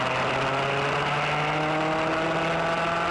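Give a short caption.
Vintage rear-engine racing go-kart engine heard on board, very loud, at speed.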